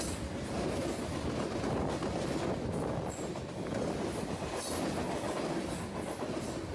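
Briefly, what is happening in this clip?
Covered hopper cars of a BNSF freight train rolling past at close range: a steady rumble of wheels on rail, with frequent clacks as the wheels cross rail joints.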